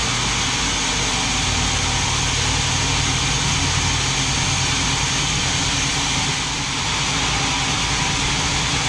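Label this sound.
band saw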